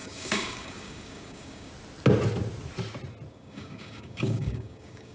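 A plastic bucket being handled and set in place under the sink pipework. There is a sharp tap about half a second in, a heavier knock a little before halfway, and a softer bump near the end.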